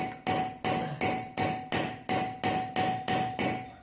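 Hand hammer striking metal on an anvil block in a steady rhythm of about three blows a second, each blow ringing briefly.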